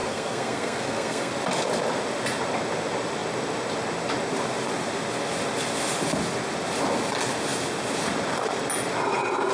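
Kitchen handling noises over a steady background hiss: a couple of sharp knocks of things set down on the counter, about one and a half seconds in and again past the middle, then rustling near the end as the towel and a packet are handled.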